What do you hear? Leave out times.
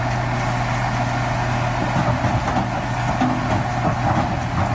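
Rebel closed-circuit impact crusher running steadily with a deep, constant drone while it crushes concrete demolition debris.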